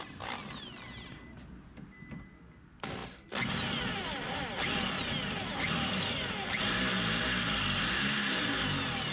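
DeWalt electric drill drilling out the rivets that hold a factory door speaker to the sheet-metal door: a short burst about two and a half seconds in, then a long steady run of the drill that cuts off shortly before the end.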